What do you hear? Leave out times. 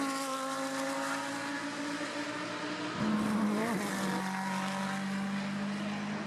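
GT3 race cars passing one after another through a corner, with no gap between them.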